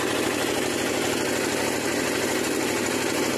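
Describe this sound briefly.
Diesel-powered circular sawmill blade ripping a log lengthwise, a loud steady whine and hiss over the running engine.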